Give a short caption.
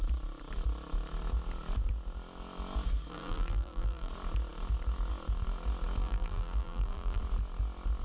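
Dirt bike engine revving up and down as the bike is ridden along a rough trail.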